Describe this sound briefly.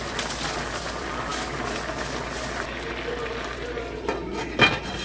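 Fried rice sizzling as it is stirred with a spatula in a frying pan beside a boiling stew.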